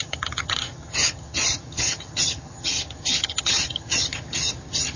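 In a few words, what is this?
spray can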